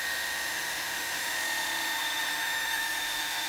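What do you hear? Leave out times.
Belt sander running steadily while a steel knife blade cut from a circular saw blade is held against the moving belt and ground, a high motor whine over a grinding hiss. The pitch drops slightly a few times as the blade is pressed in.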